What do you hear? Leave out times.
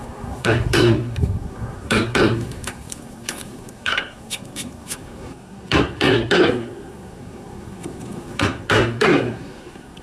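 A hammer striking a small chisel to chop a shallow recess across a crack in red oak for a spline.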